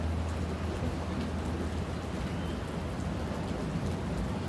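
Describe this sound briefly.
Steady rain falling, a constant hiss with the scattered ticks of individual drops hitting a surface.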